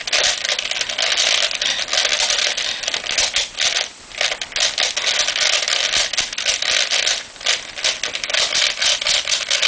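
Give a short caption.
3x3 speed cube being turned rapidly by hand: the plastic layers click and clatter in quick runs, broken by brief pauses.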